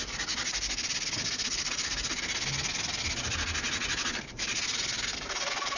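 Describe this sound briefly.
Sandpaper rubbing back and forth on a wooden knife handle clamped in a vise.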